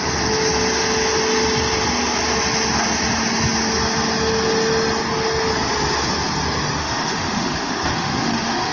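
Hyundai hydraulic excavator's diesel engine running as the boom and bucket work, with a steady whine that fades out about six seconds in.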